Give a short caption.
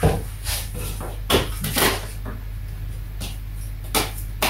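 A deck of tarot cards being shuffled by hand.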